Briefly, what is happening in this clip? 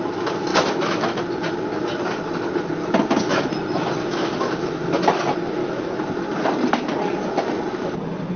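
Crockery and cutlery clinking and knocking in a busy café, with many sharp clinks scattered through over a steady background din.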